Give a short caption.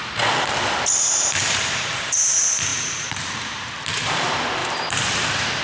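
A basketball bouncing and dribbling on a hardwood gym floor, with repeated short high-pitched sneaker squeaks, echoing in the gym.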